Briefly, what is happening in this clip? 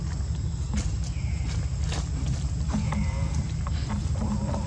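Steady high-pitched drone of insects, with faint short chirps and clicks scattered through it.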